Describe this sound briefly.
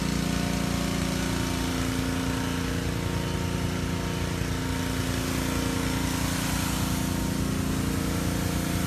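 Gas pressure washer running steadily, its water jet hissing as it rinses caked clay off an ATV's footwell.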